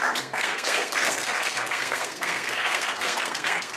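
Audience applauding: dense, loud clapping from a seated crowd that breaks out suddenly.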